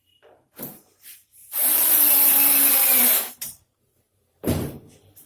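Cordless drill-driver running steadily for under two seconds as it drives a screw into a melamine frame, then stopping abruptly. A few light knocks come before it and a thump near the end.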